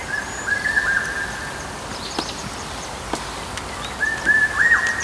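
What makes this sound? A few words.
bird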